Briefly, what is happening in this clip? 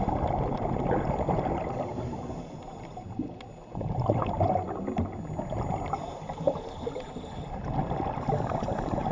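Underwater sound of a diver recorded from below the surface.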